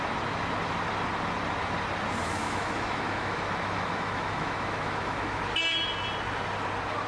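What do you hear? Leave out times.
Heavy diesel engines of a mobile crane and heavy-haulage truck running steadily while the crane holds a load.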